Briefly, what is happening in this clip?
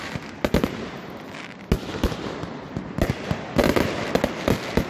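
A continuous fireworks barrage.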